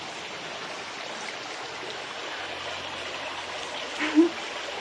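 Mountain river running over small cascades: a steady rush of water. A brief voice-like sound rises above it about four seconds in.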